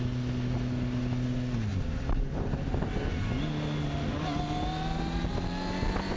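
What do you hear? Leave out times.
2005 Kawasaki ZX-6RR's 600 cc inline-four engine and wind rush heard from on board the bike at speed.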